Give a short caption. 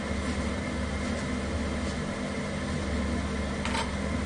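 Steady hum of an appliance motor, with three brief clinks of dishes being washed at a kitchen sink.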